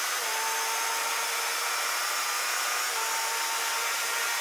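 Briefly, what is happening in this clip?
Steady rushing wind noise over an onboard camera on a racing motorcycle at speed, with the bike's engine note faint underneath at nearly steady pitch.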